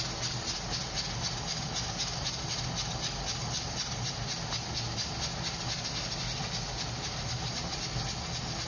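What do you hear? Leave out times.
Pressure cooker hissing steadily as it lets off steam, with a fast, even flutter in the hiss and a low hum underneath.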